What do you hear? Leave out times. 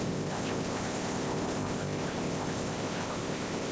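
Steady, even rushing noise with no pauses, pitch or rhythm: the masking sound track of a subliminal affirmations recording.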